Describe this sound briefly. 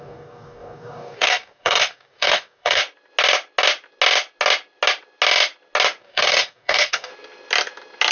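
Chisel struck repeatedly with a steel-headed hammer, chopping out the waste of half-blind dovetail sockets.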